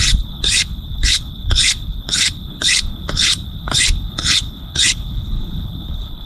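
Knife blade being sharpened with quick, even rasping strokes, about three a second, which stop a little past halfway.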